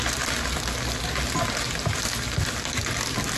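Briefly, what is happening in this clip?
Beef steak strips and eggs sizzling in an electric skillet, a steady crackling hiss, with the occasional scrape and tap of a spatula turning and pressing them in the pan.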